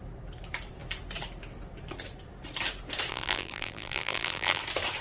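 Plastic snack packaging crinkling as it is handled: a rapid run of small crackles that grows denser and louder about halfway through.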